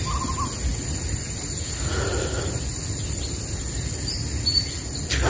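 Steady outdoor ambience of a high, even insect drone with a low background hiss, a few faint short bird calls, and one brief sharp noise about five seconds in.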